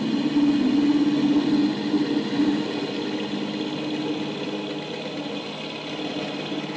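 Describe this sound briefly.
Power drill running a 10 mm diamond core bit into window glass, dry without cooling water.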